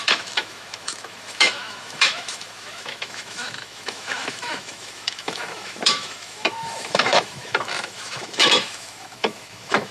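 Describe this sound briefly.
Scattered sharp clicks and knocks at irregular intervals over a low steady background.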